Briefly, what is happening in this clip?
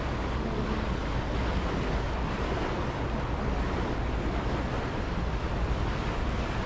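Steady rush of wind on the microphone and water along the hull of a moving passenger ferry, over a low, even rumble from the boat.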